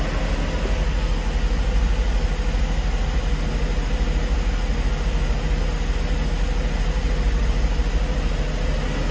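1994 Mercedes-Benz E320's 3.2-litre straight-six engine idling steadily at about 1000 rpm, still cold after a cold start.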